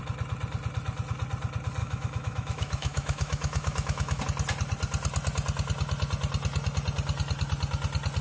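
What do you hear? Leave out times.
Quick G1000 hand tractor's single-cylinder diesel engine running steadily under load with an even, rapid firing beat as it pulls a moldboard plow through sticky mud and straw.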